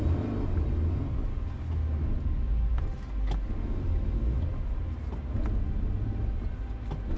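A 1994 Ford Explorer's 4.0-litre V6 engine running with a loud, uneven low rumble as the 4x4 drives through deep snow, with a few sharp knocks.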